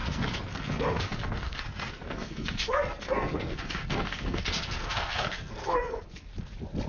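An animal calling, about five short cries that rise and fall in pitch, over a steady low rumble.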